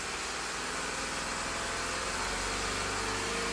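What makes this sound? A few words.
diesel engine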